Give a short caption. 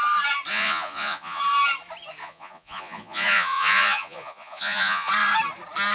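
A flock of domestic geese honking over and over, the calls often overlapping, with a couple of short lulls.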